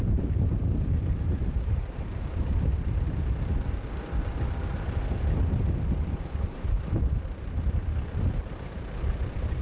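Airliner jet engines rumbling, mixed with gusty wind buffeting the microphone, with a faint steady whine in the middle.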